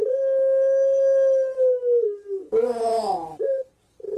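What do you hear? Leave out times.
Puter pelung (Barbary dove) cooing: a long held note that steps lower.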